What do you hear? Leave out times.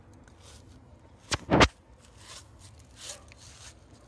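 Feet in thin socks stepping and scuffing over rock and dry leaves: scattered small crackles and crunches.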